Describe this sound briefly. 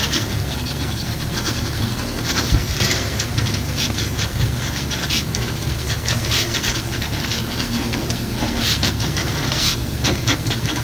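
Felt-tip pen writing on paper: faint, irregular scratchy strokes as words are written out.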